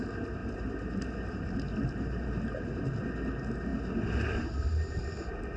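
Muffled underwater noise picked up through a GoPro housing: a steady low rumble and hiss, with a brief louder rush about four seconds in.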